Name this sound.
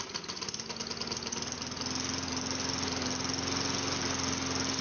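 lawnmower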